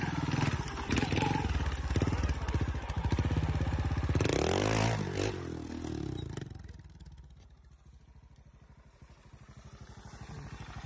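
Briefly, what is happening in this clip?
Trials motorcycle engine revved hard in short bursts, its pitch rising and falling sharply with each blip of the throttle, with quieter spells of low running between efforts.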